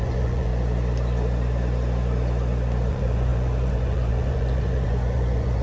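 Steady low electrical hum of the air pump driving the fish room's sponge filters, with a faint even hiss above it.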